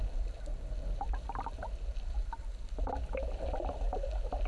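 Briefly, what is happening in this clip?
Muffled underwater sound from a submerged camera: a constant low rumble of moving water with many irregular short water sounds.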